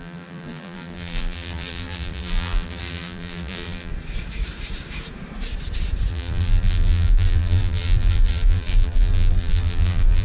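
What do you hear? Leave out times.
Cloth rubbing dye into the wooden top of a guitar body: steady back-and-forth scrubbing strokes.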